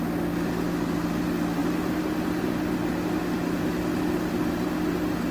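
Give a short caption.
JCB backhoe loader's diesel engine running steadily at a fairly constant speed while the backhoe arm digs soil.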